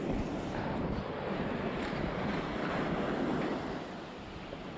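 Wind buffeting the microphone over surf washing onto the beach, with a sharp knock about a third of a second in. The wind and surf ease a little near the end.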